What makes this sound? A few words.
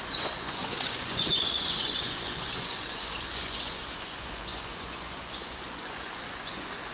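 bird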